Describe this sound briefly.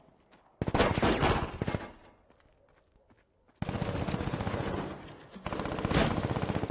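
Bursts of automatic rifle fire in a gunfight, about seven bursts with short gaps between them.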